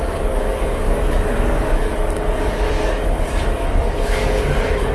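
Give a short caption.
A passenger lift car travelling upward.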